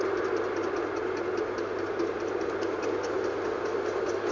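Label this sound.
car tire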